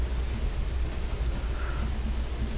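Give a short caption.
Typing on a computer keyboard: soft, scattered key clicks over a steady low hum.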